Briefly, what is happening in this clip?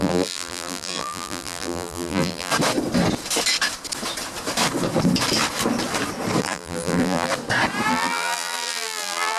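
Electric hand planer shaving a wooden mast, its motor pitch dipping and recovering again and again as it bites into the wood on each push.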